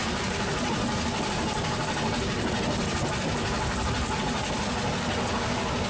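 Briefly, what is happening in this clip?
Narrow-gauge train running steadily, heard from the carriage right behind the locomotive: a constant rumble of the engine and wheels on the track.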